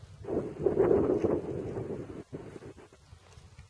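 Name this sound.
wind and rain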